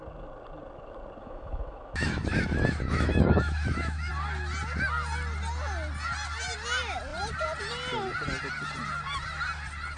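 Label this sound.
goose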